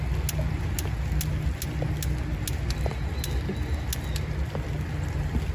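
Wood fire crackling in a stone fire pit, with sharp irregular pops about two a second over a steady low rumble.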